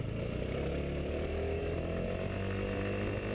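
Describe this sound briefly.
Quadro 350D scooter engine pulling uphill under throttle, a steady rush of wind and road noise throughout.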